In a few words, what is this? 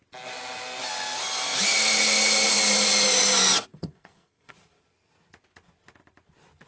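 cordless drill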